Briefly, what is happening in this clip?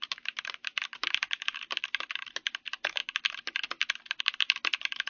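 Fast, continuous typing on a mechanical keyboard with stock, factory-lubed Gateron Oil King linear switches, GMK Hennessey double-shot ABS keycaps, an FR4 plate and a Tofu60 aluminium case.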